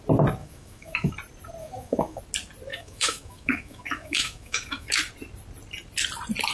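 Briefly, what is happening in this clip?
Close-up chewing and mouth sounds of someone eating spicy instant noodles, with many short, irregular wet smacks and clicks. The sound is fairly quiet.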